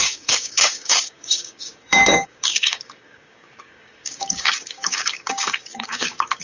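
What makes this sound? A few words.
food preparation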